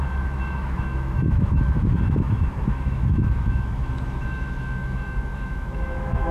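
Railroad grade-crossing bell ringing steadily as the gates come down, with a few low rumbles in the middle. Near the end, the approaching train's lead locomotive, a GE Dash 9-44CW, begins sounding its multi-chime horn.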